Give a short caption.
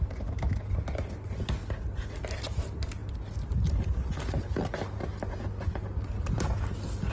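Cardboard shipping box being opened by hand: a pen scraping through the packing tape and the cardboard flaps scuffing and being pulled open, as a string of short scrapes and clicks.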